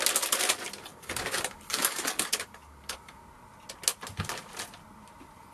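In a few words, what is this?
snack packet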